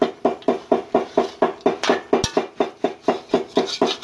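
Slotted steel ladle clanking against the side of a large steel kadai as curry is stirred: a quick, even run of about five strikes a second, each with a short metallic ring.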